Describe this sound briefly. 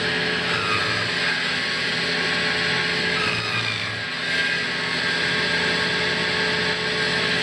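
Sawmill band saw running and cutting lengthwise through a large log.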